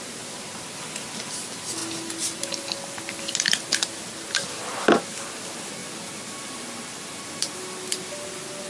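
Small clicks, crackles and taps from handling makeup tools and products close to the microphone, with one sharp click about five seconds in and two lighter clicks near the end.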